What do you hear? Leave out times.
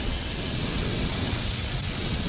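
Airbrush spraying paint.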